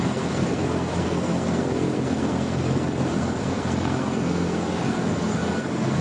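A steady low mechanical drone with an even hum, unchanging throughout.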